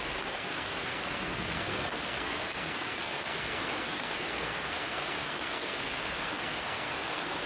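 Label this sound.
rain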